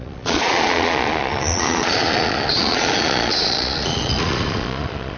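Squash rally: the ball smacking against the court walls and racquets, with shoes squeaking sharply on the wooden floor several times as the players move.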